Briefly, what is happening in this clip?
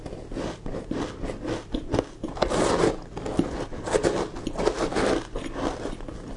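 Close-miked biting and crunching of ice dusted with matcha powder.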